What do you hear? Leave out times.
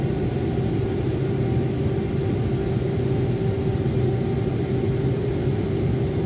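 Boeing 777-300ER cabin noise during the climb after take-off: a steady low rumble from the GE90 engines and the airflow, heard from inside the cabin, with faint steady whining tones above it.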